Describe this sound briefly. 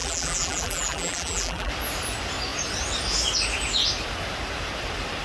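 A perched hummingbird calling in high, squeaky chip notes.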